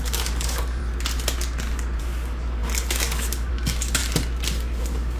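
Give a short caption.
Cardboard hobby box and sealed foil trading-card packs being handled: a steady run of small crinkles, taps and clicks as the packs are pulled out of the box and stacked, over a steady low hum.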